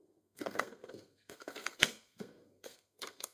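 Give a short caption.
Plastic kit packaging and bags being handled.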